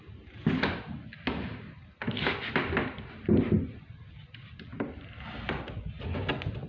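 Plywood door with a concealed door closer being swung open and handled: a string of wooden knocks and scrapes, with the sharpest knock about three and a half seconds in.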